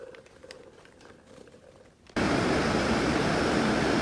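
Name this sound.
spray gun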